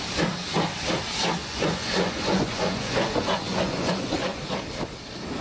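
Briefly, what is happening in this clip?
Steam locomotive pulling a train away.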